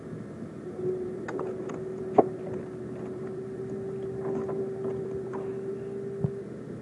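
School bus's diesel engine idling, with a steady hum. Several clicks and one sharp knock sound about two and a half seconds in.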